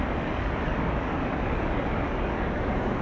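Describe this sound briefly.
Jet engines of an Airbus A330-300 airliner coming in to land.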